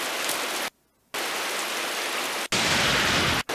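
Rain from an anime episode's soundtrack playing as a steady hiss, cut off by short silences twice as playback is skipped to other points, with a louder stretch of rain in the middle.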